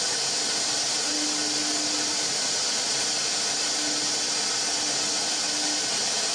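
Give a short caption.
CNC router spindle running at speed, its V-bit cutting shallow grooves into a rigid polyurethane foam board. It makes a steady, high-pitched hiss.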